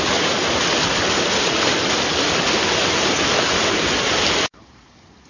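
Mountain stream rushing over rocks: a loud, steady rush of water that cuts off abruptly about four and a half seconds in, leaving a much quieter hiss.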